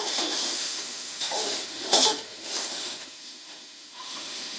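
A slotted spoon stirring and scraping beef, onions and tomatoes frying in oil in a metal pot, over a steady sizzle. It clinks against the pot, most sharply at the start and about two seconds in.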